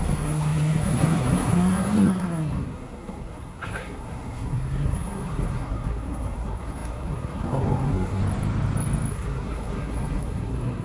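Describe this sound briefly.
Motorcycle engine running on the road. Its pitch climbs as it accelerates and drops at gear changes several times, over steady road and wind noise.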